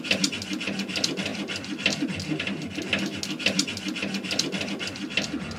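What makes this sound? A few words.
hand saw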